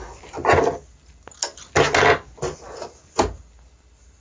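Cotton fabric pieces being handled on a wooden tabletop: short, uneven rustles and sliding, with a few knocks and clicks, the loudest about two seconds in. Then it goes quiet.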